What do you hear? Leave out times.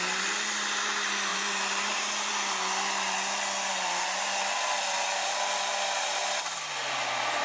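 Limited pro stock pulling tractors' diesel engines running flat out under load as they pull the sled, a steady engine note with a high whine over it. Three pulls follow one another, each ending with the engine note falling away as the throttle comes off, with brief breaks of silence between them.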